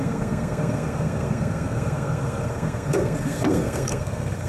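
Small boat's motor running steadily at low speed. Two sharp knocks come a little over three seconds in, the second one louder.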